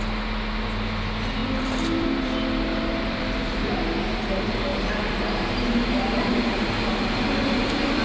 Bahnhofsvorstadt, Bremen, Deutschland - bremen, main station, track 11
At a track at bremen main station. The sound of different trains passing by or entering the station, rolling suitcases passing a metal surface, a queeking elevator door and an announcement.
soundmap d - social ambiences and topographic field recordings